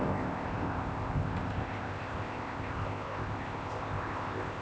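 Steady outdoor noise of a crowded city street: a walking crowd and road traffic, with a low rumble underneath.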